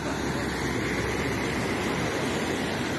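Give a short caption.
A car ploughing through deep floodwater.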